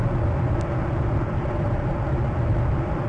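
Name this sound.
rumble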